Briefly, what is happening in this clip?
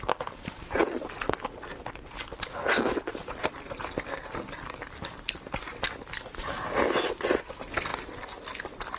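Close-miked eating sounds: a steamed chicken torn apart by gloved hands and chewed, with many irregular wet clicks and smacks.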